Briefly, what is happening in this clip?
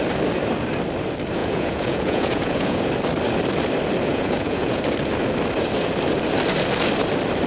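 Steady wind rushing over the microphone of a camera mounted on a moving road bicycle.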